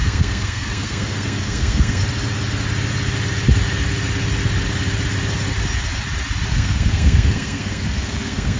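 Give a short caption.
Engine-driven irrigation pump running steadily, under a constant hiss of water spraying from tripod-mounted sprinkler guns.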